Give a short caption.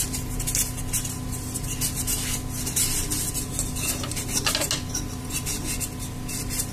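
Cotton pad rubbing over a plastic computer case fan, wiping dust off its frame and blades with isopropyl alcohol: faint, repeated scrubbing strokes.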